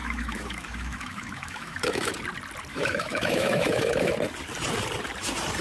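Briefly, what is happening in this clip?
Steady trickling, water-like hiss, with a few sharp clicks and clatters of small plastic toys being handled.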